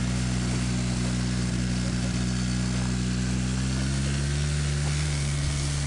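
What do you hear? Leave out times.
Quad (ATV) engine running at a steady speed.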